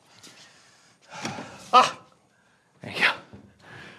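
A man gives a breathy sigh of relief ending in a short 'ah' about two seconds in, followed a second later by another short breathy exhale.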